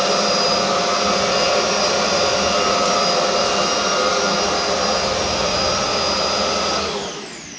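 Roidmi F8 cordless stick vacuum running steadily in its default power mode. About six and a half seconds in it is switched off, and its motor whine falls away as it spins down, followed by a couple of soft knocks.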